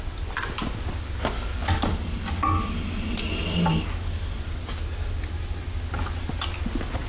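Scattered light clicks and taps from supplies being handled with gloved hands at a cart, over a steady low hum. A brief higher squeak comes about two and a half seconds in.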